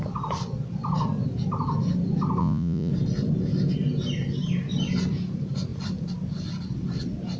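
A bird calls five times in an even series, short falling notes about two-thirds of a second apart. From about halfway through, a felt-tip marker scratches on paper as letters are written.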